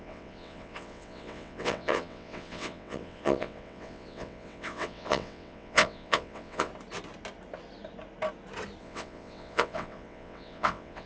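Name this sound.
tin snips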